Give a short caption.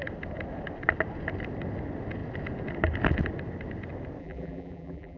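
Mountain bike riding over a dirt singletrack: a steady rumble of tyres on dirt, with rattles and sharp knocks from the bike over bumps.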